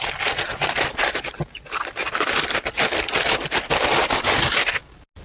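Plastic poly mailer bag crinkling and tearing as it is ripped open and rummaged through: faint, with many small irregular crackles that stop about four and a half seconds in.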